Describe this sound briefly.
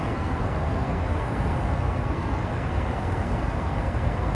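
Shallow river water flowing and rippling over a riffle, a steady low rushing.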